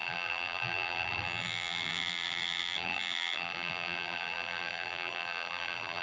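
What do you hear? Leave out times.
A motor-driven grinding wheel running with a steady whine while the teeth of a circular saw blade are ground against it one at a time.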